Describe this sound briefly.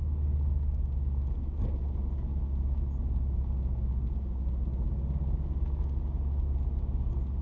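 Steady low rumble of a car driving, heard from inside the cabin: engine and tyre noise on a city street.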